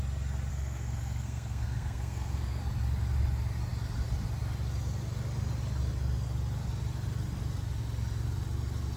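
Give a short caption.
Ford Mustang (S550) engine running steadily as the car rolls slowly across the lot, a low, even exhaust rumble with no revving.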